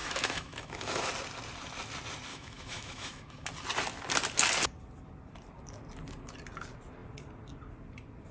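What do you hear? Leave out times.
Handfuls of shredded raw cabbage dropped into a glass bowl, rustling crisply in short separate bursts.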